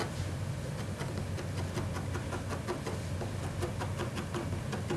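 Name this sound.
felting needle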